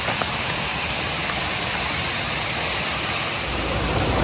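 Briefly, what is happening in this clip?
Rocky stream rushing and cascading over boulders and small waterfalls.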